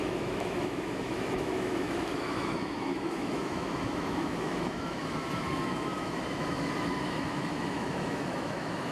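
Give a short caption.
Porto Metro Eurotram light-rail vehicle running past on street track: a steady rumble of wheels on rails, with faint rising and falling whines and a few sharp clicks.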